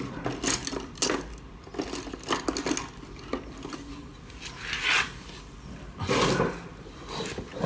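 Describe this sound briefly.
Irregular light taps and clicks of painting tools being handled on a hard surface.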